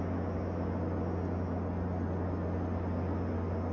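Steady drone of an airliner's engines heard from inside the passenger cabin: a deep, even hum under a constant rush of air noise.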